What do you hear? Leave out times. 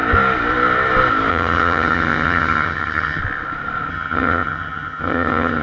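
Motocross bike's engine revving up and down without a break as it is ridden hard around a dirt track, heard close up from on board, the pitch rising and falling with the throttle and gear changes.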